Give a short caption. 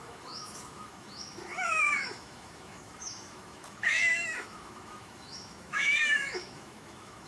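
A few short, high bird chirps over a steady hiss.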